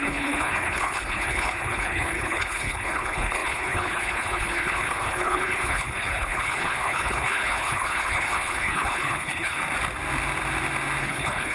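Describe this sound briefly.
Desert off-road race vehicle's engine running hard at speed, heard through an onboard camera under a dense, steady rush of wind and driving noise, its pitch shifting only a little.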